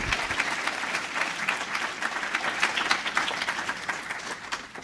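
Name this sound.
audience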